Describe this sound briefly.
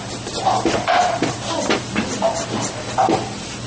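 Marker drawing on paper: irregular scratchy strokes, with several short squeaks as the tip drags along the sheet.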